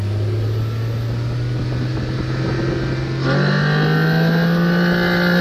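Fuel-injected dune buggy engine accelerating hard under load. Its pitch climbs slowly, then jumps up about three and a half seconds in and holds steady at higher revs, a little louder.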